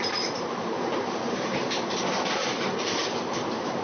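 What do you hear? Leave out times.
Rummaging: small objects clattering and knocking as things are moved about in a search for a bottle of super glue.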